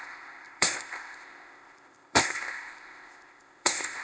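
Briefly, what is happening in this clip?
A scoped rifle fired about fifteen times, each shot trailing off in an echo.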